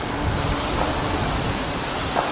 Soundscapes > Urban
Bumblebees and honeybees buzzing around a wisteria bush in an urban garden in Spring. I haven't put it in that pack because of the change of microphone position and recording level. The recorder is placed right up among the blossoms, but you can still hear various sounds of the surrounding environment: passing cars, sirens, wind chimes, wind, human activity, and birds (Northern Cardinal and Carolina Wren). Recorded on 2025-05-07 at about 16:30. Recorder: Sony PCM-D50, mics in 120-degree (wide) position, using a windscreen. Processing: 2-octave high-pass filter at 100Hz.